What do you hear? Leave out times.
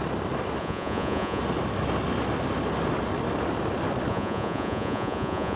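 Steady road noise from riding a motor scooter or motorbike.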